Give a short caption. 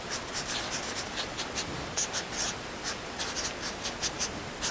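Marker pen writing on flip-chart paper: a faint, irregular run of short scratchy strokes with brief pauses between words.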